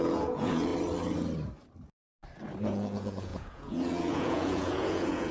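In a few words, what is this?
monster roar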